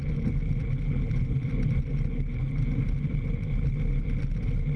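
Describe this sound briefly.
Loud, steady rumble and rattle of a mountain bike riding fast over a dirt and leaf-covered trail, picked up by a camera mounted on the front fork right beside the wheel, with wind noise on the microphone.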